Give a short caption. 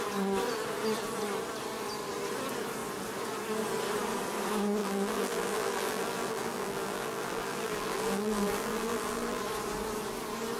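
Western honey bees buzzing around the hive: a steady hum of wingbeats with several brief louder swells.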